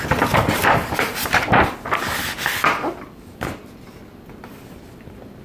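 Page of a large picture book being turned on a book stand: paper rustling and scraping for about three seconds, then a single sharp tap about three and a half seconds in.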